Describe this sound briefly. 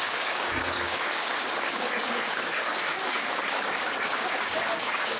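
Audience applauding.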